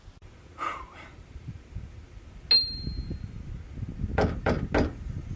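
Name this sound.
door knock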